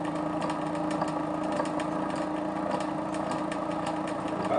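Bedini SSG monopole energiser running: the magnet wheel spinning past the pulsed coil gives a steady hum with a faint, rapid, even ticking as the coil fires. The wheel is gaining speed very slowly.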